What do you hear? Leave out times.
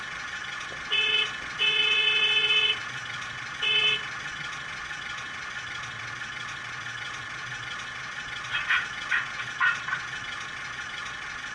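DCC sound decoder in a model Ruston 48DS diesel shunter, playing a steady diesel engine idle through the model's small speaker. Over the idle come short horn toots.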